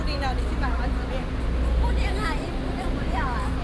Next to the railroad tracks, in a small alley, Visitor
Binaural recordings, Sony PCM D50
New Taipei City, Taiwan